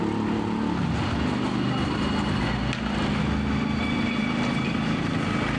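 Street traffic: vehicle engines running steadily with a low rumble, starting abruptly, with one sharp click about two and a half seconds in.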